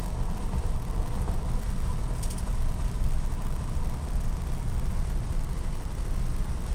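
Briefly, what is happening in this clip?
A 1968 Ford Torino driving at road speed, heard from inside the cabin: a steady low rumble of engine and road noise with a faint steady hum above it.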